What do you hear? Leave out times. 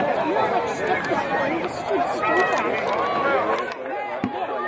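Many people's voices chattering and calling out at once, overlapping so that no words stand out.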